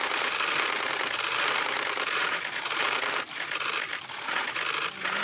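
Camera shutters firing in continuous rapid bursts, a dense rattling clatter that dips briefly a few times in the second half.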